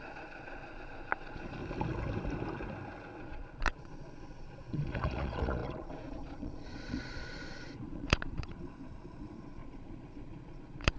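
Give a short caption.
Underwater sound of a scuba diver breathing through a regulator: exhaled bubbles rumble out several times, with short hisses between, over a steady mechanical hum.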